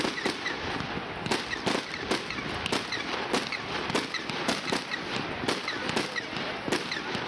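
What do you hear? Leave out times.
Aerial fireworks bursting in rapid succession.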